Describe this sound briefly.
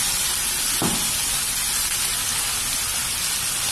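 Marinated prawns sizzling as they shallow-fry in oil in a non-stick frying pan, a steady hiss that slowly dies down. Now and then the clicks and knocks of a wooden spatula as the prawns are scraped in and stirred.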